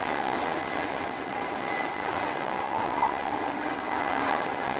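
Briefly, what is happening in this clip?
Steady running noise of a Eurostar Italia high-speed train at speed, heard from inside the passenger car: an even rushing hiss with a faint high whine.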